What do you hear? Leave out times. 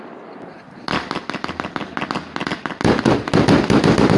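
Fireworks display.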